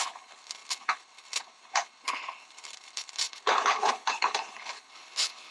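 Hard plastic toy Humvee being handled and set down: a couple of single clicks, then a quick clatter of plastic knocks about four seconds in.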